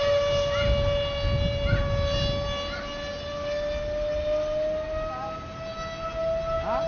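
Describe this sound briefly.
FunJet radio-control jet's electric motor and pusher propeller whining at full speed as it flies passes.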